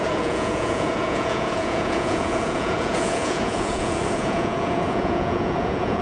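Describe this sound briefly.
Bombardier R179 subway train pulling out of the station and accelerating: a steady rumble of wheels on rail.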